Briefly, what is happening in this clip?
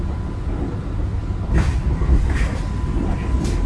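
Low rumble of an Alstom Citadis light rail tram running, heard inside the passenger cabin.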